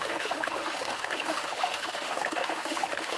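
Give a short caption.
Shallow river water running and splashing over boulders in small cascades, a steady babbling stream noise.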